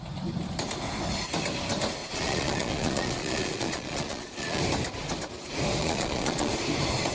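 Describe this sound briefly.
381-series Yakumo limited express electric train passing close at speed, its wheels clattering over the rail joints.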